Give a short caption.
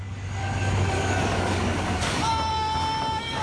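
A train passing close by at a level crossing.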